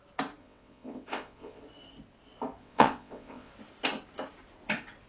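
Irregular sharp metallic clicks and knocks, about eight in all, from crucible tongs and a crucible of molten brass striking a small electric melting furnace and its lid during a pour.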